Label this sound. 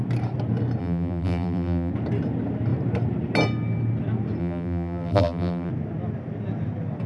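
wok spatula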